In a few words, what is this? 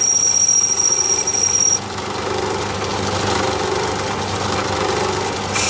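lathe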